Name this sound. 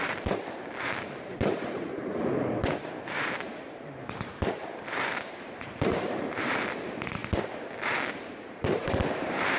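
fireworks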